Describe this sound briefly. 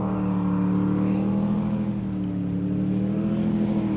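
Offshore go-fast powerboat engines running at speed, their pitch wavering up and down as the hull rides over the waves.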